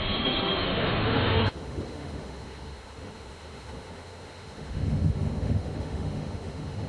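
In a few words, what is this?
waterfall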